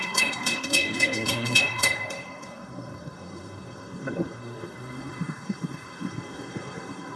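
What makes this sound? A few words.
crossing bell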